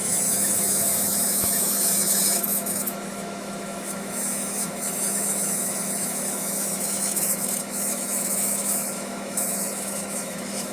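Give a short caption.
Laser marking machine engraving text into a metal medal.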